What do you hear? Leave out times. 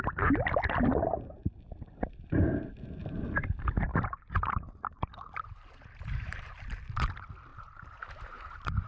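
Underwater sound of a speargun shot and a speared Spanish mackerel fighting on the line.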